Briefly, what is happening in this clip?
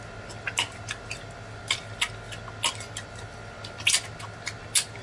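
Close-miked eating sounds of a fried chicken wing being eaten: scattered wet lip smacks and mouth clicks.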